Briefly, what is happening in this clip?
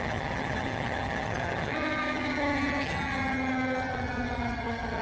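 American LaFrance Eagle fire trucks' diesel engines running as the trucks pull out, with sharp air-brake clicks.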